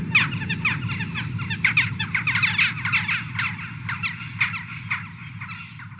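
Many birds calling in quick, dense succession, fading out over the last couple of seconds.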